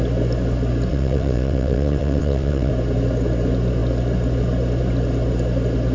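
Aquarium air stones bubbling, heard underwater from inside the tank: a muffled, steady low hum and bubbling wash with a few faint ticks.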